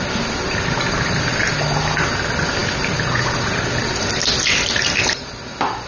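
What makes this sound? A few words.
water tap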